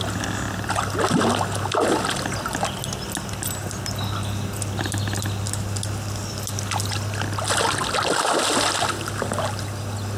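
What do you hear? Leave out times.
A hooked carp splashing and thrashing at the surface close to the bank while being played towards the net. There are several splashes.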